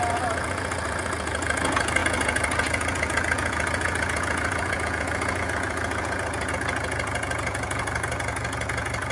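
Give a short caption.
International Harvester TD-6 crawler tractor's four-cylinder diesel engine running steadily with a fast, even beat while the crawler is driven about, the engine newly revived after years standing in a barn.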